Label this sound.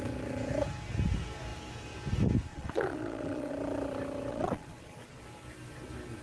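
dog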